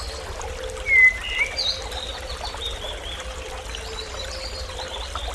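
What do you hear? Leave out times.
Songbirds singing in recurring phrases of short chirps and fast trills over a faint, steady rush of running water.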